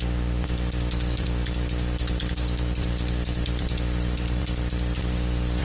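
Computer keyboard being typed on, a quick, irregular run of faint key clicks as a word is typed in, over a steady low hum.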